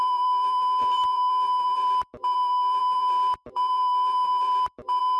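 Loud steady censor bleep tone blanking out swearing. It sounds as one long bleep and then several more of about a second each, with brief breaks between them.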